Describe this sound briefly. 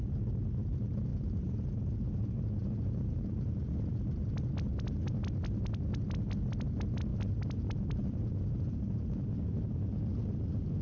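Airliner cabin noise: a steady, loud low rumble of the jet engines heard from inside the cabin.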